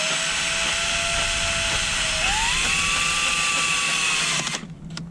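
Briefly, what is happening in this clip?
Cordless drill/driver running in three goes as it works a fastener into a plastic bracket.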